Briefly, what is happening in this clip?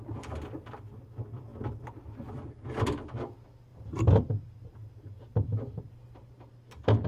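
Handling of a plastic refrigerator evaporator fan motor and its wiring quick-connect plug: scattered plastic clicks, taps and knocks as the plug is worked at, over a steady low hum.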